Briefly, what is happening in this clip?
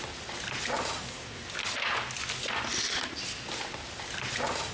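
Books being handled: irregular soft knocks and rustles as books are moved and set down.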